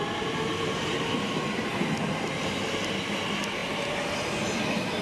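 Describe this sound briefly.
Class 345 electric train running along the platform and drawing away: wheels rumbling on the rails under a steady electric motor whine that rises slightly in pitch.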